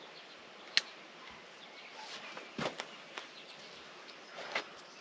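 A few sharp metal clicks and clinks of hand tools and hydraulic fittings being handled, the loudest about a second in and another near three seconds, over a faint steady background.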